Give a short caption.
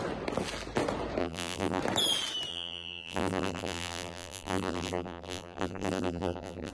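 Firecrackers going off in a rapid series of sharp bangs and crackles.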